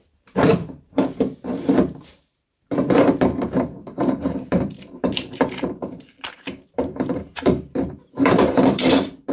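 Metal feed screw of a hand-cranked meat grinder being worked out of its barrel: scraping and knocking of metal on metal, in a few short bursts at first and then in a long run of close, rough scrapes.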